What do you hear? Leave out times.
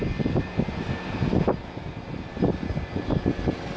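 Gusty wind buffeting the microphone, over the steady whine of an idling jet: a Delta MD-88 with its rear-mounted Pratt & Whitney JT8D engines, at the gate.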